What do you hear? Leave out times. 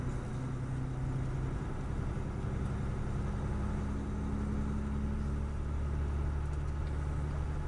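Kenworth road train's diesel engine running loud and steady.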